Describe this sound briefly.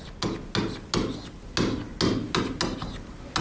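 Writing strokes on a board.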